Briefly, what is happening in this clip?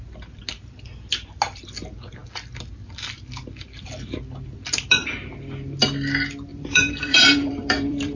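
Metal forks and spoons clicking and scraping on ceramic plates, with chewing between the clicks, over a faint steady low hum.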